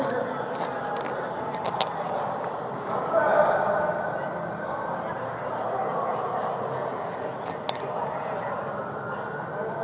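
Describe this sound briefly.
Muffled, indistinct voices, with rubbing and scattered sharp clicks as the body camera brushes against the wearer's clothing and gear.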